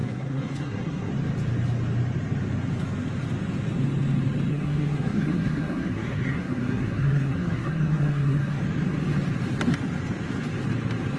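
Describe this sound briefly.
Intercity coach heard from inside the passenger cabin while moving: steady engine hum and road noise, the low drone swelling and easing a little.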